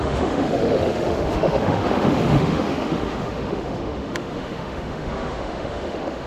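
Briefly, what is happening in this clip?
Small waves washing and breaking against the boulders of a rock jetty.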